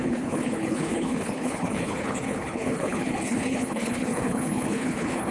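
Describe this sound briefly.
D20E diesel-electric locomotive running under power as it pulls a freight train slowly past at close range.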